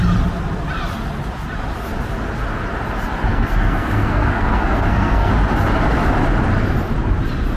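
Street traffic: a vehicle passes, its engine and road noise swelling in the middle and easing off toward the end.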